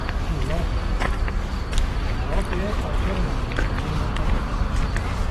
sonopoetic path, maribor - walking poem